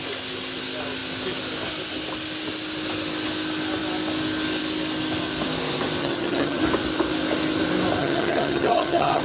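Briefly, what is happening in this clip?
A 15-inch gauge steam locomotive departing, hissing steam.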